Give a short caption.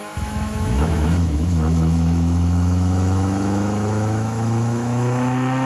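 Fiat Uno 1.6R's naturally aspirated four-cylinder engine making a power pull on a chassis dynamometer.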